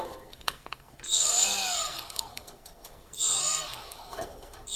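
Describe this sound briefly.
Cordless drill drilling into the rusty sheet steel of a VW Bus's lower A-post.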